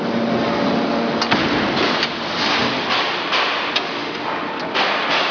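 Busy factory workshop noise: a steady din with frequent sharp knocks and clatter.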